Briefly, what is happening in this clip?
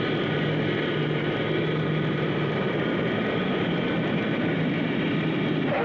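Four-engine C-141 Starlifter jet transport landing: the turbofan engines give a steady high whine over a dense rumble.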